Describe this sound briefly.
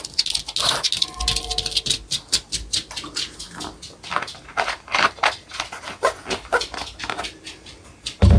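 Small clicks and crackles from a plastic cola bottle being handled and its cap twisted.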